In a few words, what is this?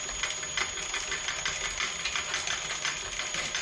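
milling machine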